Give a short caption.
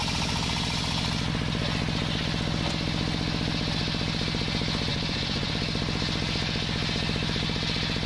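A large circular saw bench running with a fast, steady pulse.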